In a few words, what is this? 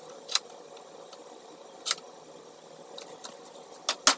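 hammer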